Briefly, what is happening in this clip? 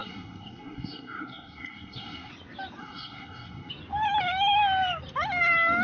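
A cat meowing.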